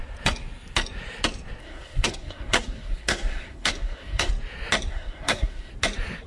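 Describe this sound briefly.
Hammer driving a rebar pin into a wooden fence brace.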